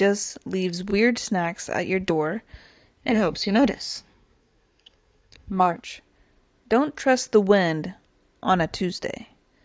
Speech > Solo speech
Calendar Wisdom – Vol. 1
A monthly dose of surreal and soulful wisdom—perfect for daily inspiration, audio reels, or comfort playlists. January “Begin, even if it’s messy. Especially if it’s messy. Clean starts are overrated.” February “Love doesn’t always knock. Sometimes it just leaves weird snacks at your door and hopes you notice.” March “Don’t trust the wind on a Tuesday. It carries rumors and old secrets.” April “It’s okay to bloom late. The moon doesn’t show up ‘til nightfall, and no one complains.” May “Water your weird. Seriously. Whatever makes you strange might just make you brilliant.” June “Sunshine is free, naps are legal, and you are allowed to feel good for no reason at all.” July “You are not behind. Time isn’t a race—it’s a dance. And you’ve got great moves.” August “Sweat is just your body crying happy tears because you’re alive and moving. Hydrate.” September “If you’re lost, ask the trees. They’ve been standing still long enough to notice everything.”
calendarwisdom, voiceaffirmations, Voiceover, weirdadvice